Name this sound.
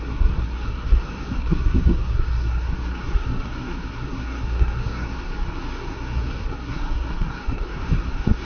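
boat engine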